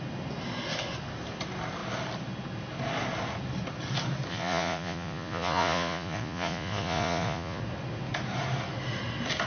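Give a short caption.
Wool fleece batt being lifted and peeled by hand off the large drum of a wooden drum carder: scratchy rustling and tearing as the fibres pull free of the wire teeth, in short bursts.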